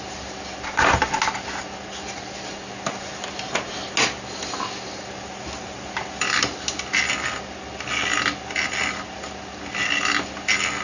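Hands working inside a vintage power supply's open metal chassis: two sharp knocks about a second and four seconds in, the first the loudest, then light scraping and rustling.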